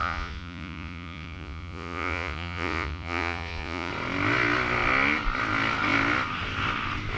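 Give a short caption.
Pit bike engine revving up and down as the bike is ridden over a dirt track, heard close from on the bike.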